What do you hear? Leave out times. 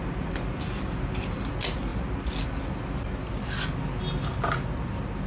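Foil wrapper crinkling and tearing as it is peeled off a block of food by hand, with paper packaging rustling and many small sharp crackles and clicks scattered throughout.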